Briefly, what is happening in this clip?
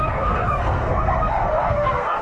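A yard full of sled dogs (huskies) yelping, whining and yipping together in an excited clamour, many voices overlapping.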